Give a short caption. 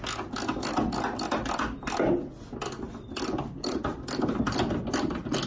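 Socket ratchet clicking rapidly and steadily as it tightens an M12 bolt through the top mount of a hydraulic suspension ram.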